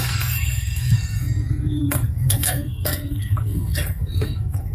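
Scattered light clicks and taps of hands handling ice and water inside a refrigerator's iced-up freezer section, over a steady low hum.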